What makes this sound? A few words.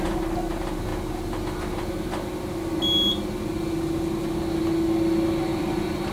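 elevator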